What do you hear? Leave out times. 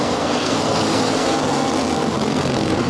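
Several dirt-track stock cars racing together, their engines running loud and steady at once.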